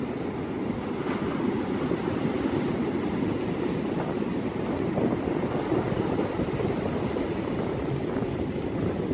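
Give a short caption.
Ocean surf breaking and washing up a sandy beach: a steady, unbroken rush of water noise, mixed with wind.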